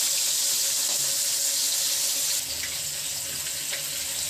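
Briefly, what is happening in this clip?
Fish pieces shallow-frying in oil and masala in a wok, a steady sizzling hiss with a few faint ticks.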